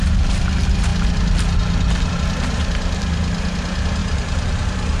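Maruti Suzuki Alto 800's three-cylinder petrol engine idling, a steady hum over a low rumble.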